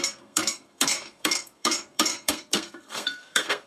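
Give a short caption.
Hand hammer striking a red-hot 3/8-inch round steel bar over the anvil horn, bending it into the U-shape of a chain link.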